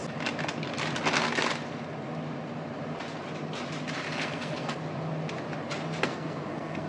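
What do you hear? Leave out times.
Steady kitchen hum while cooking in a stainless steel pan on a gas stove, with short clinks and scrapes of utensils against the pan.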